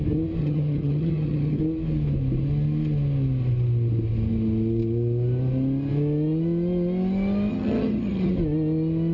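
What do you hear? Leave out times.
Supercharged Opel Speedster engine heard from inside the cabin under hard acceleration: the revs climb and drop sharply at each gear change.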